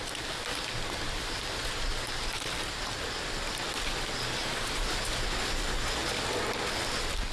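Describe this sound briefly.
Small hard palm fruits being stripped by hand off their stalks and pattering into a woven basket, a dense rain-like rattle with sharp clicks as single fruits drop.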